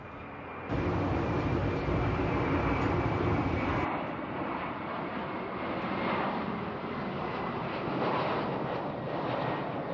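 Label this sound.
jet engine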